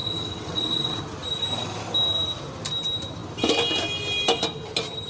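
Stainless steel pot lid and utensils clattering at a street-food stall. There are a few sharp metal knocks near the end, the first with a brief ringing.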